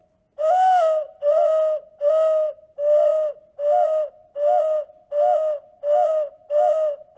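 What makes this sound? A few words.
ocarina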